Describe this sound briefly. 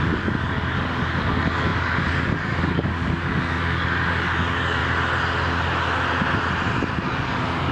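Airbus A321 airliner's jet engines on final approach, a steady drone with a low hum and several held tones.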